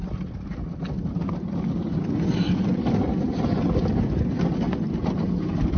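Low, steady rumble of a half-scale wooden minibus's wheels rolling as it coasts down an asphalt street with no motor running.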